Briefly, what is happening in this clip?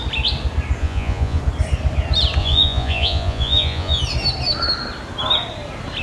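Small birds chirping: short, high, falling chirps repeating over and over.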